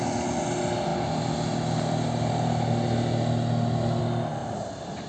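Motorboat engine running steadily as the boat speeds across the lake, dying away about four and a half seconds in.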